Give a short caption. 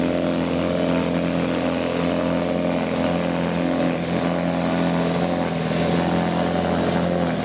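New Holland pulling tractor's diesel engine running flat out under full load as it drags the weight-transfer sled, holding a steady high pitch.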